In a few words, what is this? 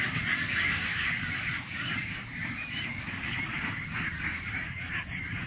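duck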